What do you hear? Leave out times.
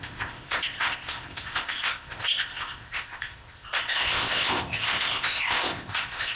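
Wooden handloom with a jacquard harness clattering as it is worked: the shuttle shot across by a pull cord and the beater knocked against the cloth.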